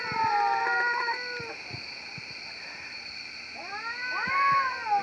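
Male domestic cats caterwauling: long, wavering yowls, one sliding down in pitch and fading out about a second in, another rising and falling from about three seconds in. The owner takes this for territorial behaviour between the tomcats.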